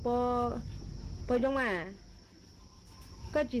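A steady, high-pitched insect chorus, like crickets, runs under a man's voice speaking in three short phrases.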